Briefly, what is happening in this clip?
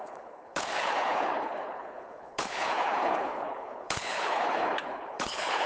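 A Glock 43 9mm pistol being fired, about sixteen shots.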